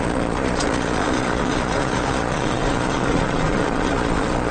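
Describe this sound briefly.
Fishing boat's engine running steadily.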